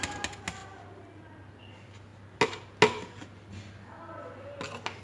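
Sharp clicks and knocks of a plastic spice tray and spoon tapping as ground spices are tipped into a mixing bowl. There is a cluster of light taps near the start, two louder knocks around two and a half seconds in, and a few more near the end.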